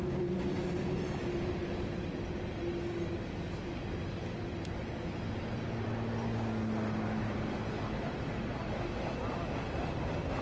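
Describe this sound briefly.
Freight train cars rolling past with a steady rumble of wheels on rail.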